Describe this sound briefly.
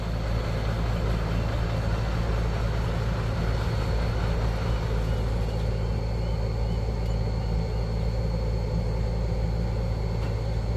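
Large diesel truck engine idling steadily, a low even drone.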